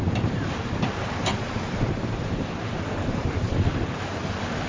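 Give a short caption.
Wind buffeting the microphone over the steady low drone of a passenger boat's engine and the rush of water along the hull as it motors out of the harbour, with a few faint clicks.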